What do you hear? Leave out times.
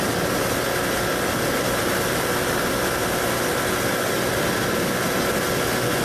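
Honda CG 125 motorcycle's single-cylinder four-stroke engine running steadily at an even cruising speed, mixed with steady wind rush over the microphone.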